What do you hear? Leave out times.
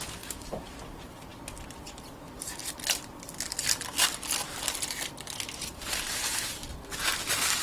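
Trading card pack wrappers being torn open and crinkled, with the cards handled in between.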